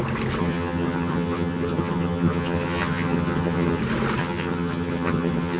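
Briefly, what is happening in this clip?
Water splashing and lapping at a fishing boat's bow as a hooked bass is pulled up to be landed by hand, over a steady low motor hum.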